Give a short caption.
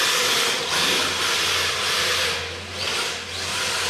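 RC drift car's hard drift tyres hissing as they slide across a tiled floor.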